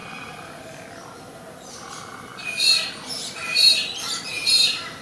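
Crow calling: three loud calls about a second apart, starting about halfway through.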